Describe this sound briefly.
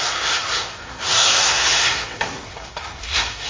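Aluminium extrusion rail of a solar-panel mounting frame being slid and pushed against a plastic-capped corner fitting, scraping and rubbing in several short strokes.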